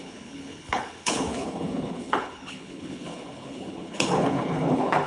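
Foosball table in play: the ball and rods knock and clack against the plastic players and the table, in irregular sharp knocks about a second apart.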